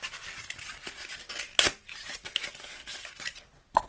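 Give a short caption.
Cardboard toilet paper tube being torn apart by hand: a series of sharp rips with crinkling between them.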